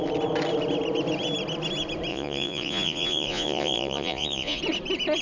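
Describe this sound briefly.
A dense chorus of many birds calling over one another, short high calls overlapping with lower honking calls.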